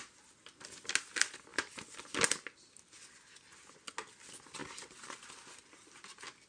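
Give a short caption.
Paper rustling and crinkling as a printed magazine page is picked up, handled and laid flat, with a few sharper crackles.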